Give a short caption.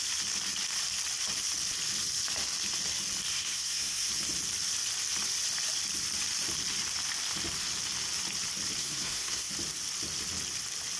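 Oil sizzling steadily under eggplant slices frying in a non-stick pan.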